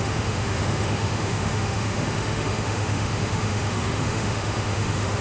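A recycling machine running steadily under electrical load, a constant low hum under even machine noise.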